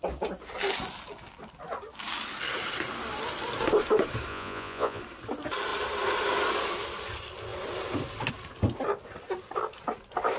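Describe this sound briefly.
Hens clucking while they peck grain from a tube feeder's pan, with many small beak taps and rustling feed.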